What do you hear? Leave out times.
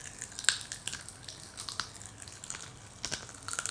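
Crack-Ups popping candy crackling and popping in the mouth.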